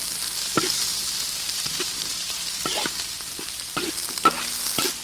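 Diced onion and green pepper sizzling in hot oil in a metal wok. A metal spatula stirs them, scraping and clinking against the wok with a sharp stroke every second or so, the loudest about four and a half seconds in.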